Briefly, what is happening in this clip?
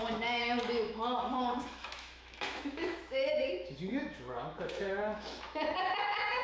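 Two people's voices talking and singing-like vocalising, indistinct, with scattered short taps and claps.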